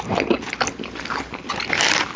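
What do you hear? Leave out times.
Eating sounds: biting and chewing french fries.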